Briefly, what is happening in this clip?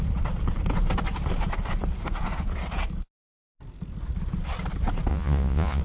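Yeti SB6 mountain bike descending a rough dirt trail, heard from an action camera riding along: constant wind rumble on the microphone under a dense clatter of rattles and clicks from the bike over the bumps.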